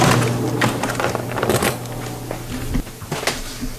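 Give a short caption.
A door being opened, its knob and latch clattering in a burst of clicks and knocks.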